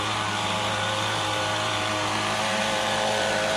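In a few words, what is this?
leaf blower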